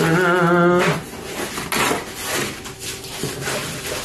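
A man's wordless hum, about a second long, then faint rustling of cardboard with a couple of soft knocks as a box lid and flaps are folded open.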